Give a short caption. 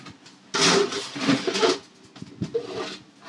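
Irregular bursts of rustling and clatter, with a few sharp clicks, as household items are handled and moved about.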